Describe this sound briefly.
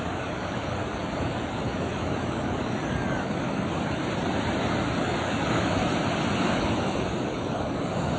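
Small ocean waves breaking and washing up over a sandy beach, a continuous surf wash that swells and eases as each wave comes in and draws back.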